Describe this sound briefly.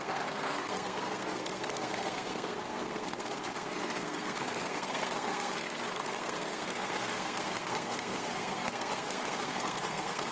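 Top Fuel dragster engines.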